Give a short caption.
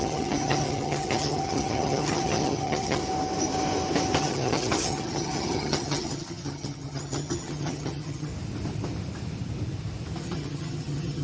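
Coaches of a locomotive-hauled passenger train rolling past close by, wheels clattering over the rail joints under a steady high tone.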